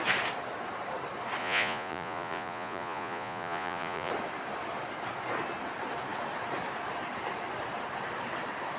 224台灣新北市瑞芳區大埔路錢龍新城 - Short sound of Taiwan Whistling Thrush
Place:
Ruifang, a place surrounded by natural enviroment.
Recording:
Taiwan Whistling Thrush's sound mainly.
Situation:
Early at morning, before sunrise.
Techniques:
Realme narzo A50
臺灣